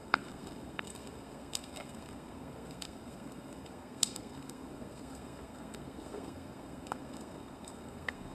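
Fluffy slime being stirred and folded with a wooden craft stick in a glass bowl: soft sticky squishing with a few sharp clicks, the loudest about three and a half seconds in.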